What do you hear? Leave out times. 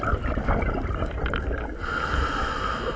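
Scuba diver breathing through a regulator underwater.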